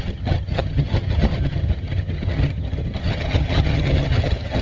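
Wind buffeting the microphone with a heavy low rumble, over the sound of a steam train's carriages rolling away along the track.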